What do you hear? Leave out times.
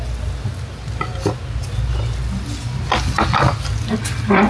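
Plates and glassware knocking and clinking on a table as serving dishes and a glass juice jug are handled.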